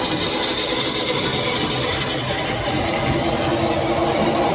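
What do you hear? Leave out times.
HO scale model trains running on the layout track.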